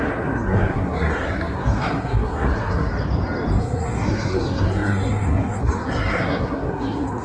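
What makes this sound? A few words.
birds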